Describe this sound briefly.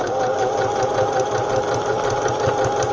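Pfaff Hobby-series electric sewing machine running at steady speed, stitching through several layers of denim: a motor hum with a fast, even needle clatter.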